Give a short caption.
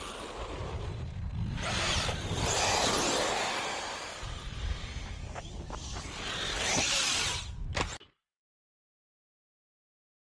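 Arrma Fireteam 1/7 RC truck driven at speed, heard from close on board: its Hobbywing MAX6-driven 4082 2000KV brushless motor whining up and down in pitch with the throttle over wind and tyre noise.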